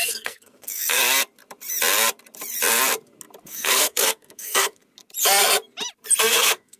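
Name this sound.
scraping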